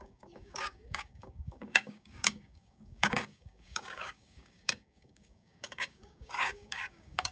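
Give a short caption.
Metal spoon scraping and clinking against a small stainless steel bowl as food is stirred, in irregular strokes with a few longer scrapes.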